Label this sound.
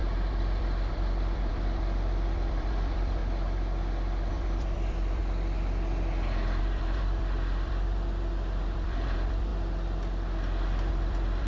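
machine hum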